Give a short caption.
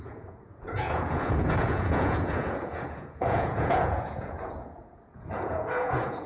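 An excavator's hydraulic demolition grapple crushing and tearing metal building structure and tanks.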